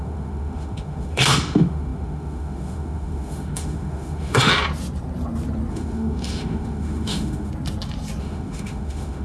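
Soft handling noise of hair and a foam flexirod being wound, with two sharp clicks, about one and a half and four and a half seconds in, and a few fainter ticks.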